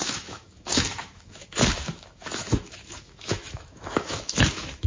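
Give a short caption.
Slime mixed with clay being squeezed, stretched and folded by hand, giving rapid, irregular sticky clicks and crackles.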